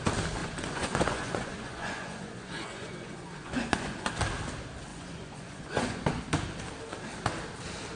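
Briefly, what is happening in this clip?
Sparring strikes landing: boxing gloves and shin-guarded kicks hitting a body and gloves, heard as sharp slaps and thuds at irregular intervals, in quick clusters of two or three with pauses between.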